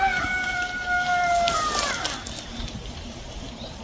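A rooster crowing once: a single drawn-out call of about two seconds that drops in pitch at the end.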